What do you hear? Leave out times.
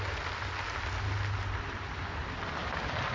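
Toyota FJ Cruiser on the move: steady road and tyre noise over a low engine hum.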